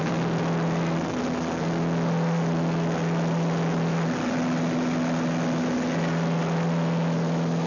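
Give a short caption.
Cessna 180K's Continental O-470 six-cylinder piston engine and propeller running at high power for departure.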